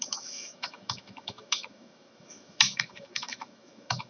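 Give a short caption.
Typing on a computer keyboard.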